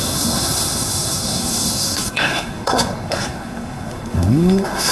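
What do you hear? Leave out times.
Browned ptarmigan bones and vegetables sizzling steadily in a frying pan.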